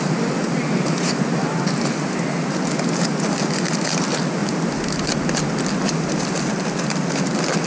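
Aluminium foil packet crinkling as it is handled, a few sharp crackles over a steady low hiss.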